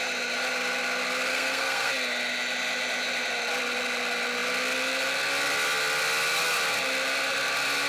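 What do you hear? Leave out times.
Small single-cylinder MiniGP racing motorcycle engine at high revs, heard close up from a camera mounted on the bike. The pitch rises and falls as the rider shifts gears and brakes for corners, with sharp dips a few times.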